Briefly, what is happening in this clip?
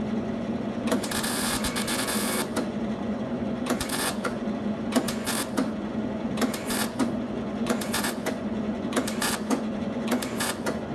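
MIG welder laying a run of short tack or stitch welds on the steel body of a 1950 Plymouth.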